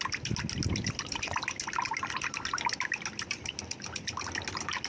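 Eggs and water being beaten in a cup: a utensil clicks rapidly and steadily against the cup's side, with the mixture sloshing.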